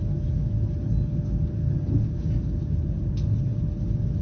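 Steady low rumble of a CR300AF Fuxing high-speed train under way, heard inside the passenger cabin, with a faint steady hum. A light click comes about three seconds in.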